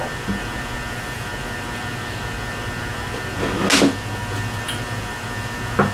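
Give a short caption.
Scattered mouth noises of eating (clicks and short chewing sounds) over a steady electrical hum.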